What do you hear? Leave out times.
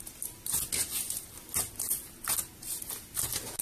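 White glue slime being stretched, pressed and pinched by hand, giving irregular small clicks and pops.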